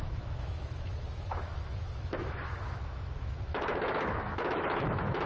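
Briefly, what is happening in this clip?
Machine-gun fire in a 1944 battlefield field recording.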